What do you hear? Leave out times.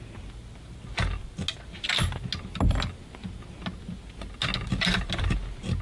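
Two bursts of sharp metallic clicks and knocks.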